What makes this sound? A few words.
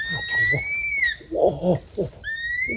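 bird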